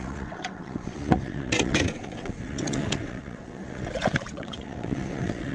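Scattered knocks and clicks of gear being handled aboard a fishing kayak, the sharpest around one, one and a half and four seconds in, over steady water and wind noise.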